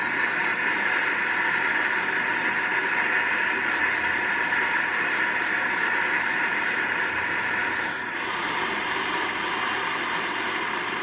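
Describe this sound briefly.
A torch flame burning with a steady rushing hiss, firming up a freshly thrown clay foot so it is strong enough to carry a heavy pot.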